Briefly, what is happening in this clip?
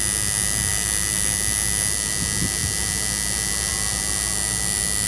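Coil tattoo machine buzzing as it works, stopping and starting several times.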